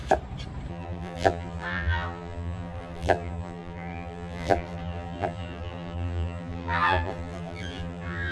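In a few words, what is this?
knife chopping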